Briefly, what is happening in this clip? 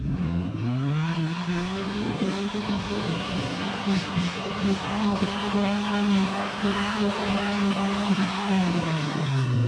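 Off-road buggy's engine revving up and held at high revs as it churns through deep mud.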